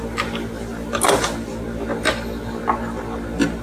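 A few light clicks and knocks from objects being handled on a workbench, with one louder knock about a second in, over a low steady hum.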